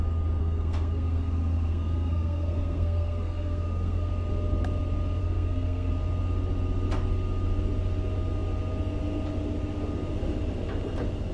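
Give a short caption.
Diesel railcar running, heard from inside the driver's cab as the train pulls away and gets under way: a steady low engine hum with a few sharp clicks from the cab.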